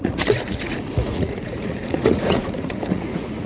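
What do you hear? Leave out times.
Water lapping and slapping against the side of a small boat's hull.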